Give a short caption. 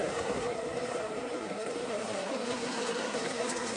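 Bobcat T770 compact track loader's diesel engine running steadily while it carries a fuel tank.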